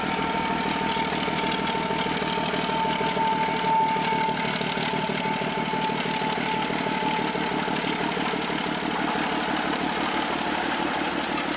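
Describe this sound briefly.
Two ČD diesel locomotives hauling a passenger train.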